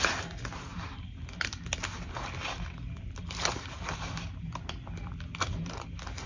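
Paper sticker sheets and planner pages rustling and crinkling as they are handled, with irregular soft scrapes and taps.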